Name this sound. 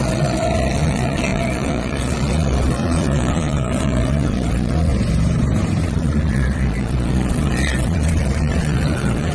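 go-kart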